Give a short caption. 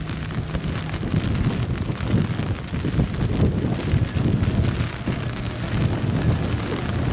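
Steady rain falling and pattering on surfaces, with scattered sharper drops and knocks. A faint low steady hum runs underneath.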